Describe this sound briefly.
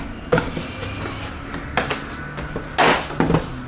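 Trading-card packaging crinkling and tearing by hand, with scattered clicks and taps from card holders and boxes being handled.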